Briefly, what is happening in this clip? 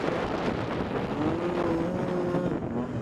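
125cc dirt bike engine revving hard and shifting up through the gears, its pitch rising and dropping back again and again, with wind rushing over the microphone.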